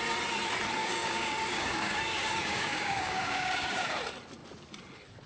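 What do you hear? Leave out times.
Electric dirt bike's motor whining under throttle over a rushing noise.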